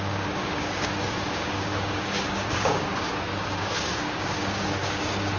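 Steady electric machine hum, a constant low drone over an even background noise, with thin plastic bags crinkling a few times as rice-cake blocks are slipped into them, loudest about two and a half seconds in.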